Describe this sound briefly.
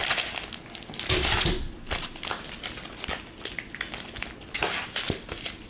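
Comic books and their packaging being handled and shuffled by hand.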